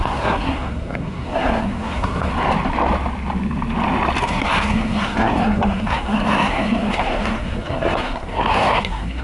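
Water buffalo gouging muddy turf with its head and horns: irregular rustling, tearing and squelching of grass and mud with small cracks and clicks, over a steady low rumble.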